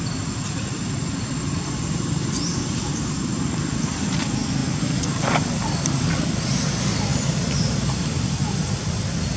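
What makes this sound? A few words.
ambient noise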